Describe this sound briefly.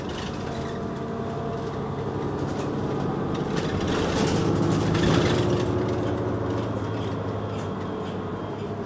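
Cabin sound of a New Flyer XN40 bus under way.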